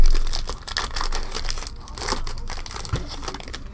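Foil wrapper of a trading-card pack being torn open and crinkled, a crackle of many small snaps, with a dull bump near the start.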